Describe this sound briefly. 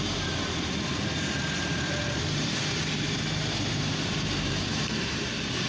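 Suzuki Mehran's small three-cylinder petrol engine running in the parked car, revved up and down with the gas pedal.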